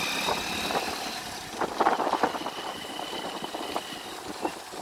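A vehicle running along the road, a steady engine and road noise heard from on board, with a few short rattles about one and a half seconds in. It cuts off shortly before the end.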